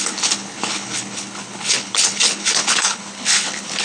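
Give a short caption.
Tarot cards being shuffled by hand.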